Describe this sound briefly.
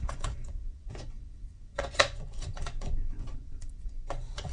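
AA batteries being pressed one by one into the plastic battery compartment of an Amazon Echo Wall Clock: a string of irregular small clicks and knocks as they go in against the spring contacts.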